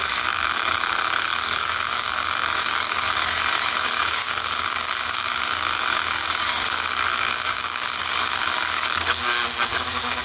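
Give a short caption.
Handheld rotary tool running steadily with a high whine, its small bit working a white copper ring.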